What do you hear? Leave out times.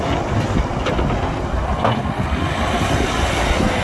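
Caterpillar excavator's diesel engine running steadily as the bucket digs into dirt.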